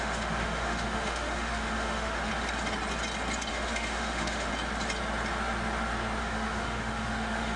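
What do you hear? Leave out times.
Truck-mounted core drilling rig running steadily under power, an even engine hum with mechanical rattle, as the drill sweeps (clears) the borehole.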